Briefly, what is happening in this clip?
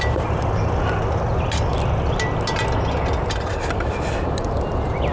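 Light clinks and taps of a stainless steel camp cup and a small metal tin being handled and opened, and a wooden spoon scooping coffee grounds, scattered over a steady background rush.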